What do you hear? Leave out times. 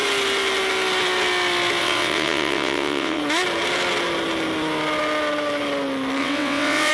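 Honda CBX's air-cooled inline-six engine heard on board at speed. Its pitch climbs and sinks slowly several times, with sudden jumps where the rider changes gear.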